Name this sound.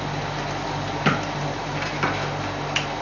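handling objects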